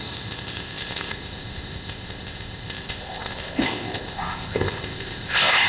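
Freshly poured oil heating in a kadai on a gas burner, sizzling and crackling faintly. A louder burst of noise comes a little before the end.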